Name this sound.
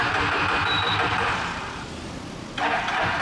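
motorcycle starter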